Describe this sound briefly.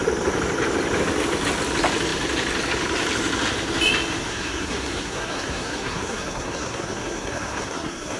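Electric multiple-unit local train running on the line, a steady rail noise that fades gradually.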